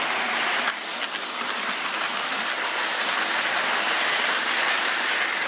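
Lionel model freight cars rolling past close by on the track, a steady rolling rumble with fine clatter from the wheels.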